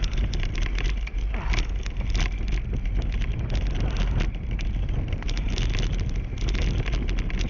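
A dog-drawn dryland rig rolling fast over a bumpy grass track: a steady heavy rumble from the wheels and wind on the microphone, with frequent sharp rattles and knocks as the rig jolts over the ground.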